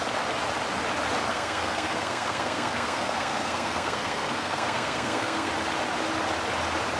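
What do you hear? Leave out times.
Steady rushing of flowing water, an even hiss that holds at one level throughout without a break.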